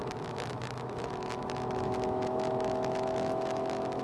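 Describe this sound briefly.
Ford Fiesta ST's 1.5-litre three-cylinder turbo engine heard from inside the cabin under hard driving.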